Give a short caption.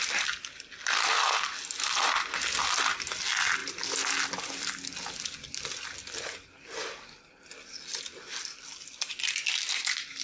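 Dry starch-coated soap roses and soap pieces crunching and crumbling between the fingers, with crinkling. Irregular bursts of crackling, separated by short pauses.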